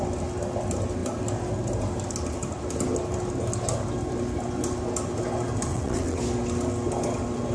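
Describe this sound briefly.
Fluid-air displacement gravity generator rig running in its water tank: a steady machine hum under a constant patter of small ticks and clicks and bubbling water.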